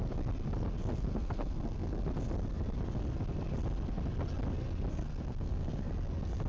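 Steady low rumble of road and wind noise inside a car travelling at highway speed.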